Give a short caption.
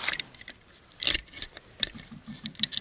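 Scattered light clicks, knocks and rattling of small gear being handled, with a few sharper knocks at intervals.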